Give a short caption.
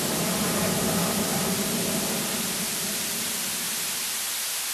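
Radio static hissing steadily over a dead channel after the station has signed off.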